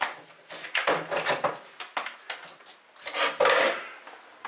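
Hard objects being handled on a wooden shelf and workbench: an irregular run of knocks, scrapes and clatters, loudest a little past halfway.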